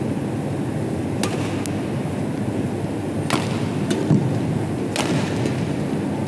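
Badminton rackets striking a shuttlecock in a rally: sharp cracks every second or so at uneven intervals, with a duller thump about four seconds in, over the steady hum of an arena.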